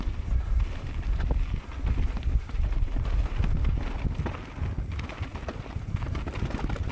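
Mountain bike ridden fast down a rough trail: continual rattling and knocking of the bike over bumps, over a steady low wind rumble on the microphone.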